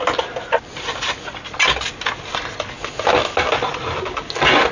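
Irregular metallic clicks and knocks from a screwdriver working the screws of a sheet-metal equipment case, then the case being opened and a metal-cased power-supply module handled and lifted out. The strongest knocks come about two, three and four and a half seconds in.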